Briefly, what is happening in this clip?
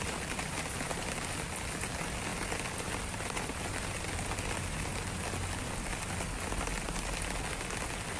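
Steady rain falling.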